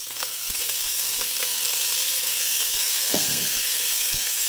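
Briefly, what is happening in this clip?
Green beans sizzling hard in a very hot, dry-fried pot the moment oil is added, a loud steady hiss that starts suddenly, with scattered small knocks and pops through it.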